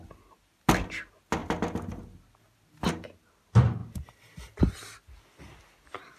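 A string of dull knocks and thuds, one at a time and then a quick cluster, with the heaviest thud about three and a half seconds in.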